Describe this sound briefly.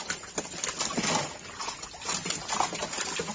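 Many tilapia thrashing in shallow water inside a crowded seine net: a dense run of quick splashes and wet slaps.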